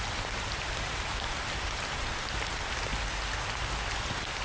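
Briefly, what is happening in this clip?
Light rain falling.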